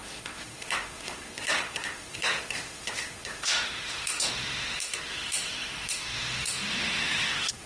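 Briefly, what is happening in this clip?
Irregular clicks and clinks of small metal parts being handled as a replacement float switch is fitted and screwed into a cast-iron sump pump's switch housing.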